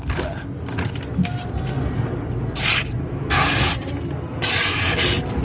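Sheets of paper rustling and being sliced by the freshly honed edge of a steel golok (machete), a test of its sharpness. There are two longer hissing cuts about two and a half and four and a half seconds in.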